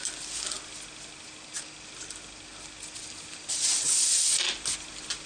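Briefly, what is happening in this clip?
Clear acrylic die-cutting plates and paper scraps handled on a craft mat: a run of clicks, taps and rustles.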